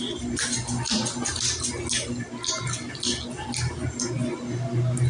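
Soft wet clicks and lip smacks of a person chewing food eaten by hand, about a dozen short sharp ticks over the first four seconds.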